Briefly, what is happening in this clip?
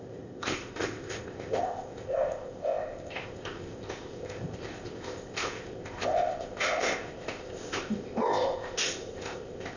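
Labrador retriever playing with a hard plastic toy on a sofa cushion.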